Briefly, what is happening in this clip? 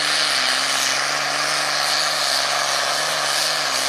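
John Deere farm-stock diesel tractor pulling a weight-transfer sled under full load.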